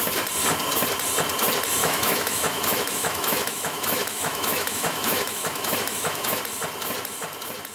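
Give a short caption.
Small offset printing press running, with a steady mechanical clatter and a fast, even rhythm of its rollers and sheet feed.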